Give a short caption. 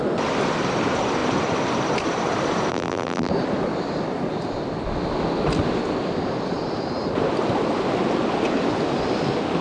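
Mountain stream running over rocks: a steady rush of water, its tone shifting abruptly a few times.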